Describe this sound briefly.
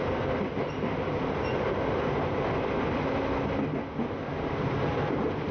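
Izukyu 8000 series electric train running between stations, heard from inside the car: a steady rumble of wheels on rail with a held hum and occasional clicks over the rail joints.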